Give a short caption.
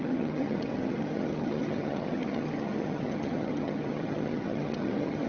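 Steady jet engine and airflow noise heard inside an airliner passenger cabin during the descent to land.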